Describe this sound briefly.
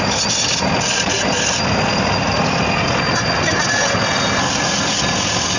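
Wood lathe running steadily while a hand chisel cuts into the spinning wooden workpiece, giving a continuous rough, scraping machine noise.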